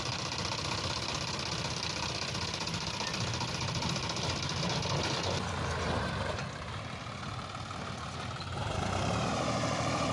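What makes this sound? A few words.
tractor engine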